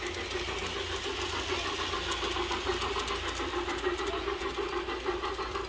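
Large-scale garden model train, a steam locomotive hauling freight cars, running past on outdoor track: a steady hum with rapid clicking of wheels over the rail joints, growing louder towards the middle as it comes close.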